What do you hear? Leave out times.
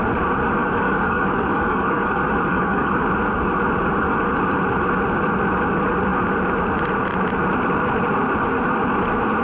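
Steady rush of wind over the microphone of a bicycle-mounted camera, mixed with tyre noise on the road surface, as the bicycle descends at speed.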